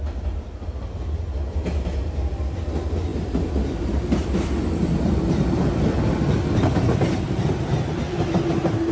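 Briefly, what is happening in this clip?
MBTA Red Line subway train running on the rails and growing louder, its wheels clacking over rail joints.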